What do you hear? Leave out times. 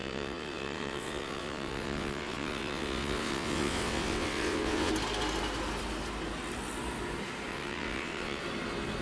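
Car road noise from inside the car in busy traffic.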